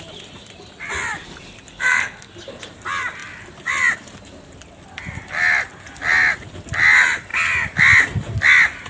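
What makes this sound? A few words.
crow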